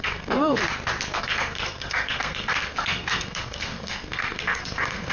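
Applause from a small group of people clapping, with one short vocal whoop about half a second in.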